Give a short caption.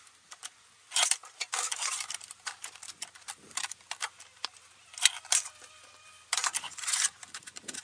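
Sheet metal being handled on a hand-operated combination shear, brake and slip-roll machine: irregular metallic scrapes, clinks and rattles as the thin sheet slides across the machine's table and is fed into the rolls.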